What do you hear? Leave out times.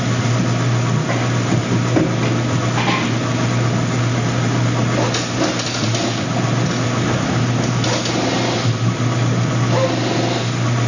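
Oil-water separator machine running: its motor and pump give a steady low hum with a mechanical clatter, and a few short knocks.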